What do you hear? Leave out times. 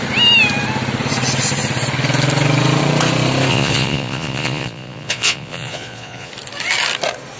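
Stray cats at foil food trays: a few short meows and scattered small clicks of eating and trays on the paving.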